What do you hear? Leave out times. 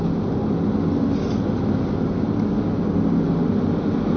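Steady engine and road rumble heard inside a moving double-decker bus.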